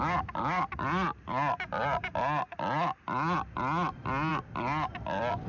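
Wandering albatrosses calling in a pair courtship display at the nest: a fast series of short calls, each rising and falling in pitch, about three a second, dying away just before the end.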